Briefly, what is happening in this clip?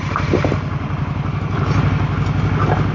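2021 Indian Scout Bobber's V-twin engine running at low revs with a steady, even pulse as the motorcycle pulls away slowly.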